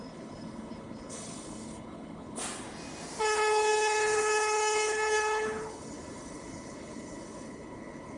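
Indian Railways WAP-7 electric locomotive moving off with its express, the train rumbling steadily past the platform; about three seconds in, its horn sounds once, a single steady note lasting about two and a half seconds.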